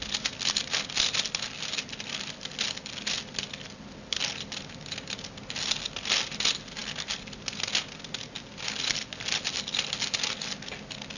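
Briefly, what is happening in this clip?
Black V-Cube 5x5 puzzle cube being turned layer by layer through a solve: a continuous patter of short plastic clicks and clacks from the moving layers.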